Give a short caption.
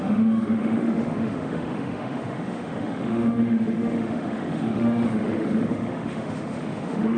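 A man's speech amplified through public-address loudspeakers, loud and continuous with short pauses between phrases.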